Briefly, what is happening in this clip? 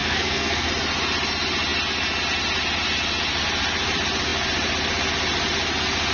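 Large 36-inch sawmill band saw running steadily while sengon timber is cut into beams: an even mechanical hum and blade noise with no breaks or changes.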